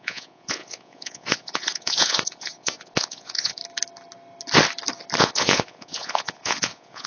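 A foil baseball card pack crinkling in the hands and being torn open: a long run of sharp crackles, loudest about four and a half seconds in.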